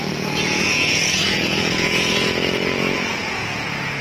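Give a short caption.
Road vehicles passing close by, their engines rising and fading in waves.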